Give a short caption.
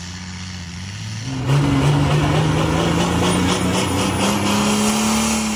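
Diesel pulling tractors running at full throttle, dragging a weight-transfer sled under heavy load, with thick black exhaust smoke.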